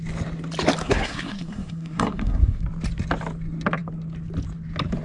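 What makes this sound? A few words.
boat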